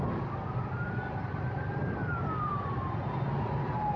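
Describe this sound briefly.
Emergency vehicle siren wailing.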